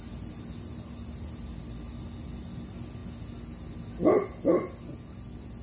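A dog barks twice in quick succession about four seconds in, over a steady high background of crickets.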